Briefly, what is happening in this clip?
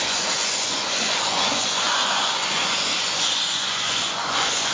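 Heritage steam locomotive venting steam.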